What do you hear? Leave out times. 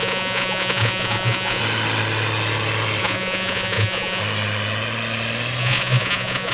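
Tractor diesel engines under full load in a tractor pull, each dragging a weight sled.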